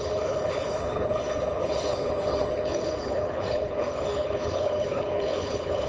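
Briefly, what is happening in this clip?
Wagonmash 81-series metro train heard from inside the car while running: a steady rumble under a whine of several tones.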